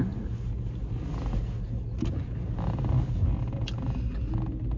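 A person chewing a mouthful of rice-and-seaweed kimbap with the mouth closed: soft wet mouth sounds and a few small clicks, the sharpest about two seconds in, over a low steady rumble. It opens on the falling end of an appreciative hummed "mmm".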